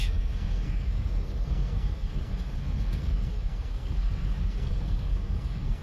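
A car driving slowly, heard from inside the cabin: a steady low rumble of engine and road noise, with a brief hiss right at the start.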